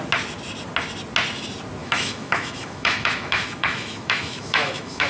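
Writing on a lecture board: an irregular run of sharp taps and short scratches, about three a second.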